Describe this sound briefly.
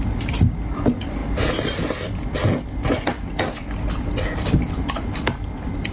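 Eating sounds from spicy braised carp: wet chewing, lip smacks and slurps, a string of quick clicks with several longer slurping bursts.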